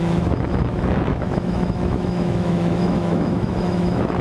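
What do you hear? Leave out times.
DJI Phantom 2 quadcopter's electric motors and propellers, heard from its onboard camera, with a steady multi-tone whine whose pitch shifts a little as the motor speeds change. Wind buffets the microphone throughout.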